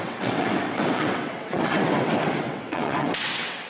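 A gymnast's hands and feet thudding on a sprung tumbling track during a run of back handsprings (flips) and whips. There are several sharp thuds roughly a second apart, the loudest near the end, each with a short echo.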